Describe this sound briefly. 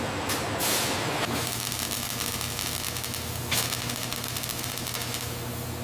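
Factory machinery noise with a steady low hum.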